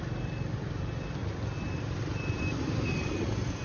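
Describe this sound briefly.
City street traffic heard from a moving motorbike: a steady low rumble of engines and road noise, with short horn beeps sounding now and then.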